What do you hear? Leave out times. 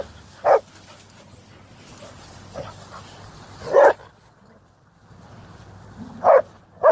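A dog barking.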